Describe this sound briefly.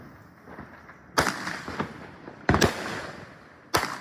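Consumer aerial firework cake firing shot after shot.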